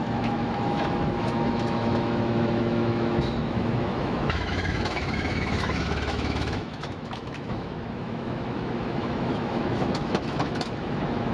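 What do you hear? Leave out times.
Hydraulic scrap-metal baler-shear running, with a steady machine hum.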